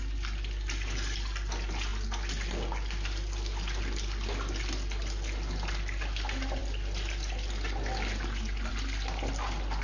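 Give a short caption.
Kitchen tap running steadily into a stainless-steel sink as tomatoes and an onion are rinsed by hand in a plastic basket.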